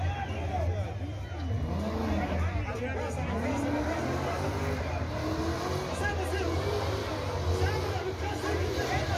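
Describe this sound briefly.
Car engine revving in repeated surges as it is driven hard on a dirt track.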